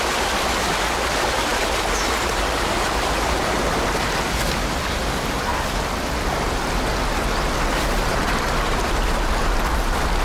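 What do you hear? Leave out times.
A small moorland stream babbling steadily over stones.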